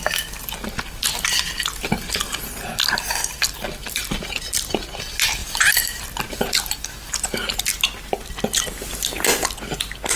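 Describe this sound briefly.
Close-miked ASMR mouth sounds of fingers being licked: wet lip and tongue smacks in a rapid, irregular run of sharp clicks.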